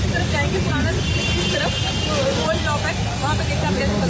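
Voices of a crowd talking over one another, no one voice standing out, over a steady low rumble.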